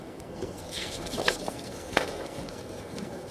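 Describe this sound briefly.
Pencils writing and tapping on paper, with scattered faint clicks, scratches and paper rustling as several people write at once.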